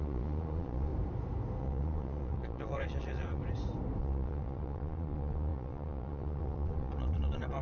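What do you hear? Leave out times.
Steady road and tyre rumble inside the cabin of a moving car, with quiet talking now and then.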